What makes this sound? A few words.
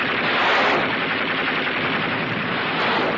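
machine gun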